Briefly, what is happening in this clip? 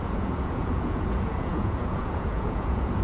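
Interior of a Nishitetsu limited express train running on the Tenjin Ōmuta Line: a steady low rumble with scattered clicks and knocks.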